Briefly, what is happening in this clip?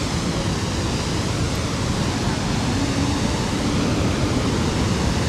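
Large waterfall plunging into its pool: a steady, loud rush of falling water.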